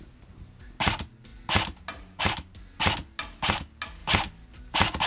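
M4-style airsoft rifle firing single shots, about one every two-thirds of a second, then a quick string of about five shots near the end.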